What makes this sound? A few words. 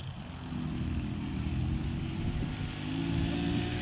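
pit bike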